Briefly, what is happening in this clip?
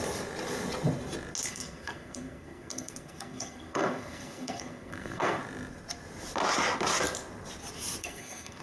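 Protective covers being pulled off a graphics card by hand: irregular faint clicks, crackles and short rustles.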